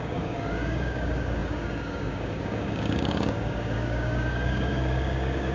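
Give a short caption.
Kawasaki Z900 inline-four motorcycle engine running steadily at low revs, with other motorcycle engines rising and falling in pitch around it. A few sharp clicks stand out.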